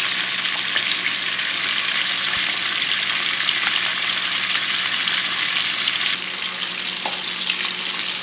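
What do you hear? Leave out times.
Karaage chicken pieces deep-frying in hot oil.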